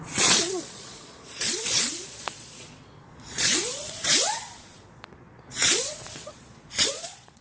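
Old bumblebee fireworks, small flying spinners, going off one after another: about six loud hissing bursts, each with a whine that rises in pitch as the spinner speeds up.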